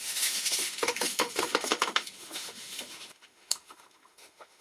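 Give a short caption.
A homemade drill press's 12 V DC drill motor drilling a wooden strip, running with a steady whine.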